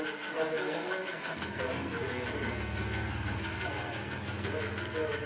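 A low, steady hum, like a running motor or engine, starts about one and a half seconds in and sounds under murmuring voices.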